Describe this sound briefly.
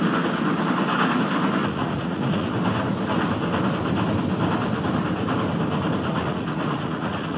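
Nilgiri mountain train running along the track.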